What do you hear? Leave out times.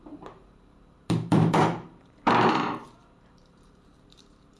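Hammer blows cracking a walnut on a tablet's protected screen.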